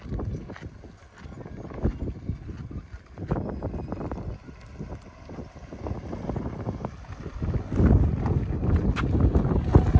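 Lada Niva driving back across an empty irrigation canal: uneven rumble with knocks and bumps, then the engine gets louder about eight seconds in as it climbs the bank.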